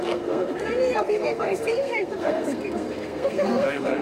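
Chatter of several people talking at once, their voices overlapping, with one voice saying "can't" at the start.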